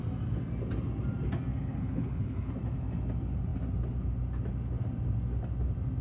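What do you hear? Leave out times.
Diesel engine of San Joaquin Valley Railroad locomotive 2405 running under power as it moves a train of covered hopper cars.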